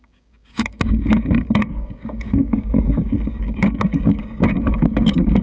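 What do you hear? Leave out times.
Mountain bike riding a rough dirt trail: a steady low rumble of wind and motion on the camera microphone with frequent knocks and rattles of the bike over the bumps.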